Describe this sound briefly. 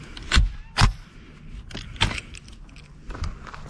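Ruger 10/22 Takedown semi-automatic .22 rifle firing strings of quick shots, each a sharp crack with an echo trailing off across the range. The shots come in runs of several.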